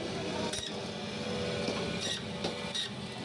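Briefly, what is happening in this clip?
Band saw for cutting fish running with a steady hum.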